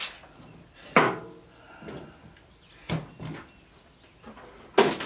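Small scrap parts from a microwave being handled and dropped: about six sharp knocks and clatters, the loudest about a second in and a last cluster near the end.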